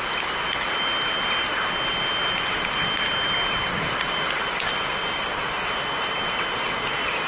Utena, Lithuania, RF metering
I am standing in the midle of the frozen lake with Trifield TF2 EMF meter. The RF radiation exceeds all health norms...
Utenos rajono savivaldybė, Utenos apskritis, Lietuva, 25 January